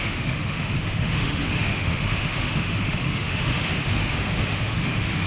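Steady road noise inside a moving car on a rain-soaked highway: a low rumble with an even hiss of tyres on wet pavement.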